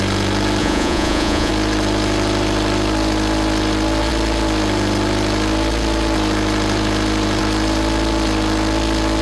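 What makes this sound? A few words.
car engine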